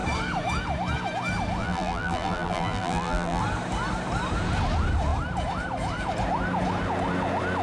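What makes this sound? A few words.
siren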